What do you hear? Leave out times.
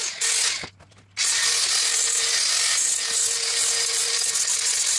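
DeWalt cordless power tool running against chicken wire, a steady whine under a harsh hiss.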